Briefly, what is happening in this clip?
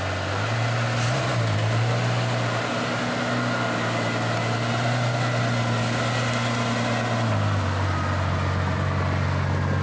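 Ferrari F12berlinetta's V12 engine idling steadily.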